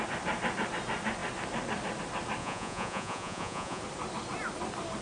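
Steam tank locomotive working out of sight, its exhaust chuffing in a fast, even rhythm that slowly fades.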